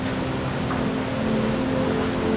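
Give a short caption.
Steady rush of a small waterfall splashing into a rock pool.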